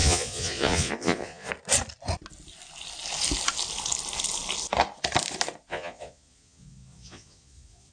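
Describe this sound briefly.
Pepsi poured from a bottle into a glass mug over ice.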